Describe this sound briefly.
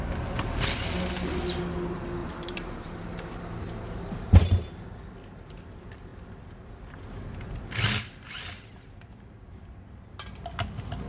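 Hand tools working on a metal water pump: sharp metal knocks and clatter at irregular intervals, with a few longer scraping bursts over a low steady hum.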